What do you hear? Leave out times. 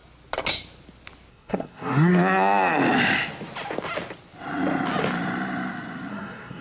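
A man's deep, wordless groans and grunts as the creature stirs awake.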